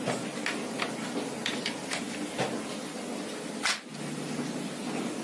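Air rifle parts clicking and tapping as they are fitted into place during reassembly: a string of short clicks, then a sharper snap about three and a half seconds in as a part seats.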